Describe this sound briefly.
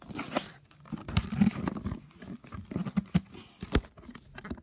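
Packaging being handled and opened, with tearing and crinkling rustles and scattered sharp knocks and taps as the box is moved about.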